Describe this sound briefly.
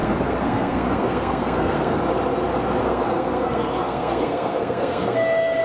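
An SMRT North-South Line metro train's steady rumble as it runs along the elevated track into the station.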